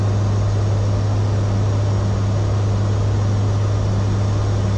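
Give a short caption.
Aircraft cabin noise in flight: a steady engine drone with a strong, constant low hum and an even rushing noise, unchanging throughout.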